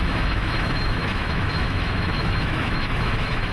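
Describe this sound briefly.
Steady rumbling rush of Union Pacific 844, a 4-8-4 steam locomotive, passing close at speed: its driving wheels and side rods running over the rail.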